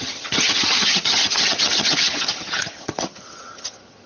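A dog digging at a blanket: fast, scratchy rubbing of paws on fabric that runs for nearly three seconds, then dies away.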